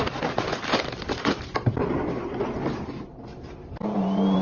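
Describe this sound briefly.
Household items being handled.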